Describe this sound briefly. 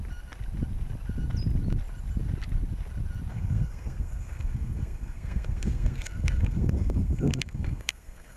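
Wind buffeting the microphone in irregular gusts, with footsteps on a path and a few faint bird chirps.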